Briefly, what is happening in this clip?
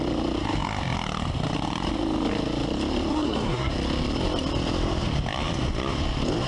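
Off-road dirt bike engine under hard riding.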